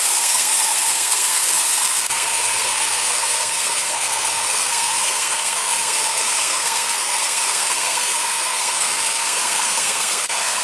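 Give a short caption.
Large horizontal band sawmill running, its blade sawing lengthwise through a big red hardwood log.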